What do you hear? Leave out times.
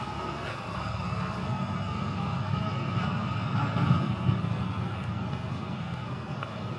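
Supercharged BMW 540i's 4.4-litre V8 with a straight-pipe exhaust running inside a concrete parking garage.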